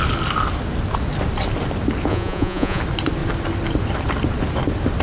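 A person biting into a homemade batter-fried corn dog about a quarter second in, then chewing it with soft mouth clicks.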